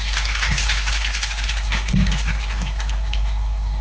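Audience applause: a patter of many hand claps that fades out by about three seconds. One louder thump sounds about two seconds in.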